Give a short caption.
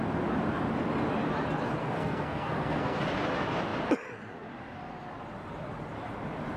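Roller coaster train rolling slowly along the station track with a steady noise, and voices in the background.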